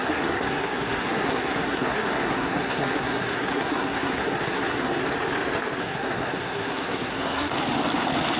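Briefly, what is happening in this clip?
Small waterfall on a forest stream pouring down a rock face and splashing onto the stones below.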